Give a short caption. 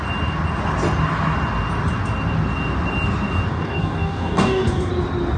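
Standing tram's steady low rumble while another tram draws up close alongside, its motors whining down in pitch as it brakes to a stop.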